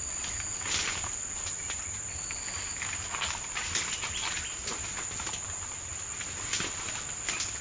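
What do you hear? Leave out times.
Steady high-pitched drone of a forest insect chorus. Over it come irregular sharp clicks and rustles of handling close to the microphone, about a dozen.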